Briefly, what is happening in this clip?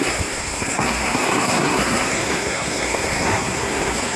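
Small waves washing gently onto a sandy beach.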